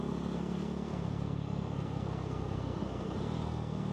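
Motorcycle engine running steadily while riding, heard from the bike itself, over a haze of road noise.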